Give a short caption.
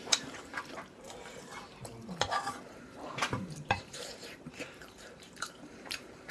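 Close-up chewing and mouth sounds of someone eating kimchi fried rice, with a metal spoon clinking against the frying pan several times.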